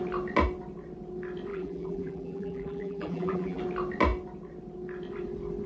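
Underwater scuba breathing: two bursts of bubbling and crackle about three and a half seconds apart, each with a sharp click, over a steady hum.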